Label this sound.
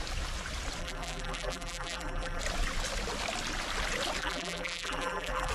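stream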